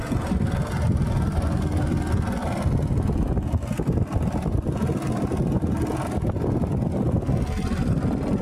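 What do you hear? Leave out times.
A small passenger boat's engine running steadily while under way.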